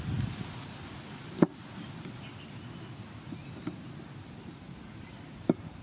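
Large kitchen knife chopping limes on a wooden chopping board: two sharp knocks of the blade hitting the board, about four seconds apart, with a couple of lighter taps between.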